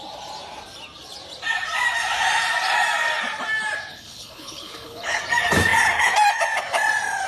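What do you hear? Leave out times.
Several gamefowl roosters crowing over and over, their crows often overlapping, with some clucking between them.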